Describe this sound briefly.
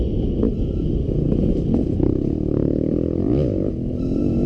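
Enduro dirt bike engine heard from on board while riding a trail, its pitch rising and falling again and again as the throttle opens and closes, over a dense low rumble.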